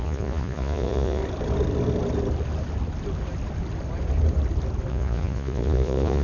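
Water rushing along the hull of a J/105 sailboat under sail, with wind noise on the microphone. The wash swells twice, about a second in and again near the end.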